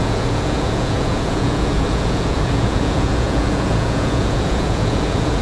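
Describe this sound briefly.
Steady flight-deck noise of a Boeing 737NG on approach with gear down and flaps extended: a loud, even rush of airflow and engine sound, with a few faint steady tones above it.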